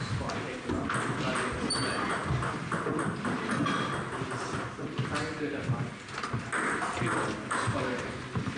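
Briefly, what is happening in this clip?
Table tennis balls clicking, many irregular hits of ball on bat and table from several tables in play at once.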